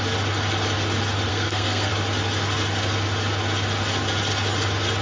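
A steady low hum with faint background noise, unchanging throughout.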